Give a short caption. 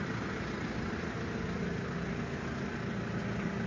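A steady machine hum with a few faint clicks.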